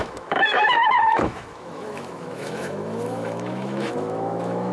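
A loud knock and about a second of clatter, then a vehicle running, its pitch rising slowly and growing louder over the last three seconds.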